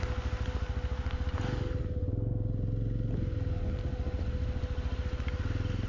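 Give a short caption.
A vehicle engine runs steadily on the move, with a dense low pulsing and a steady tone, under a hiss of road and air noise.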